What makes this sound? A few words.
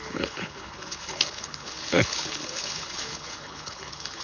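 voice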